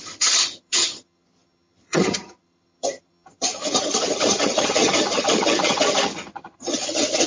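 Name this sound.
whisk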